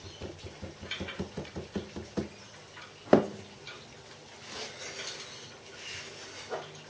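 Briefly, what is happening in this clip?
Hands working damp moulding sand in a wooden casting flask: a quick run of rubbing and patting strokes.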